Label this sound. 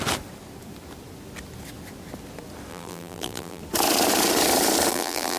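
money counter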